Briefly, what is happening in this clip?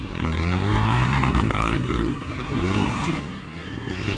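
Motorcycle engine revving up and easing off again and again, its pitch climbing and falling several times.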